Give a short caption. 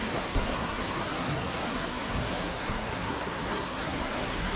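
Shallow stream running over stones and gravel, a steady rushing babble.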